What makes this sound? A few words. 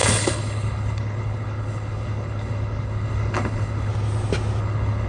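pneumatic machine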